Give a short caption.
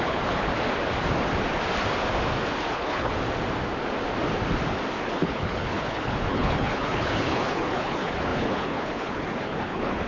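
Rushing whitewater of a river rapid, a steady, dense wash of water noise with wind on the microphone, broken by a few short sharp knocks.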